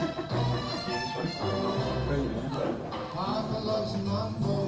Budapest, Palotanegyed, Magyarország - Prága kávézó
Baross u., Hungary, 19 April